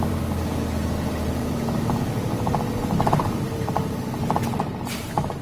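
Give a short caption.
Cabin sound of a Nissan Diesel Space Runner (KC-RM211GAN) bus: the diesel engine runs under way with interior rattles.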